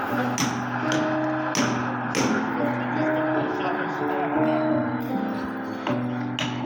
Morskoy Avenue, Lisiy Nos Village, Saint-Petersburg, Russia - Orthodox Xmas noise perfomance
Abandoned military building
Xmas party
Санкт-Петербург, Северо-Западный федеральный округ, Россия, 6 January 2021, 21:00